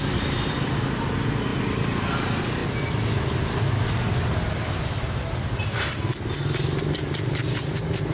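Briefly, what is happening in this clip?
Street traffic running steadily.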